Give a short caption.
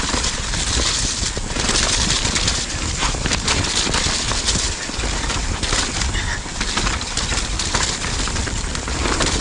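YT full-suspension mountain bike descending a rough, muddy trail: continuous tyre rumble with constant clattering and rattling of the bike over roots and rocks.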